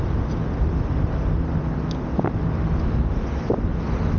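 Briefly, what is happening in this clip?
Moped engine running during a ride, with wind buffeting the camera's microphone.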